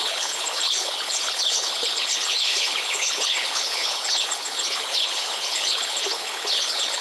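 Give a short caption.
Small waves lapping at the edge of a reservoir, a busy patter of little splashes.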